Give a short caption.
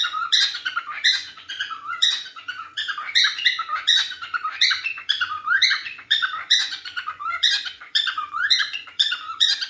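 A cockatiel singing: a rapid, continuous warble of short whistled chirps rising and falling in pitch.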